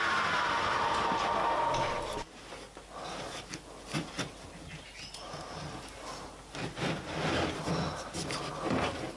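Table saw blade spinning down after a cut, a falling whine that dies away about two seconds in. After that come light knocks and rubs of plywood pieces being handled on a bench.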